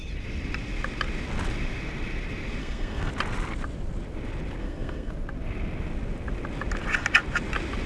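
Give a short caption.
Airflow of a paraglider in flight buffeting an action camera's microphone: a steady, loud low rushing.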